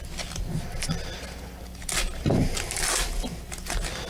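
A plastic trading-card pack wrapper being handled and torn open, with several short crinkling rips in the second half.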